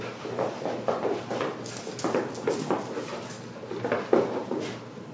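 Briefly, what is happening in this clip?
Two dogs play-fighting: scuffling paws and claws on a tile floor and rug, with short growls, in irregular bursts.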